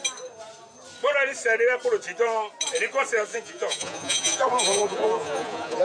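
Glass bottles clinking against one another as a hand moves among them, several sharp clinks in the second half, with a man's voice alongside.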